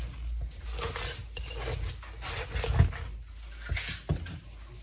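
Kitchen handling sounds: irregular scraping and rubbing with scattered light knocks of utensils and dishes, and a couple of dull thumps about three and four seconds in.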